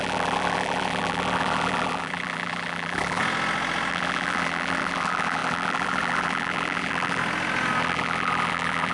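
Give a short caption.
Diesel engine of a TYM T413 sub-compact tractor running steadily as its loader grapple is worked through the ground.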